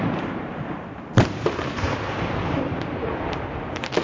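Aerial fireworks going off: a sharp, loud bang about one and a half seconds in, then a few smaller pops, over a continuous rushing noise.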